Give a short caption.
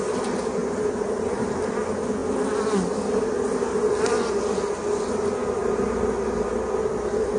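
Honeybee colony humming steadily in an open hive: the drone of many bees buzzing together.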